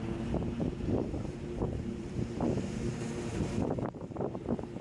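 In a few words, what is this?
locomotive engine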